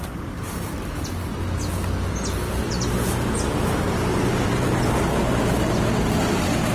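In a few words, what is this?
traffic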